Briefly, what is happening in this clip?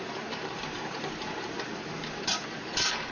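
Electric popcorn maker running with a steady whirr, and kernels popping inside its clear dome.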